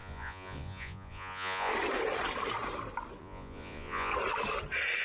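Seawater splashing against a small boat, in a few hissing bursts. The loudest and shortest comes near the end.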